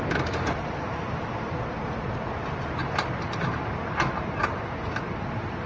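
A few metallic clicks and taps from a socket and extension being worked onto the washing machine's pulley bolt: a quick cluster in the first second, then single clicks every half second or so. A steady background rumble runs underneath.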